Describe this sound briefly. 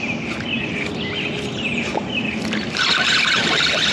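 Outdoor ambience with small birds chirping in quick, short calls.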